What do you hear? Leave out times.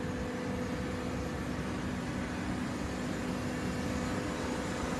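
Horizontal hydraulic baler running with a steady mechanical hum and drone, its motor-driven hydraulic power unit and conveyor at work.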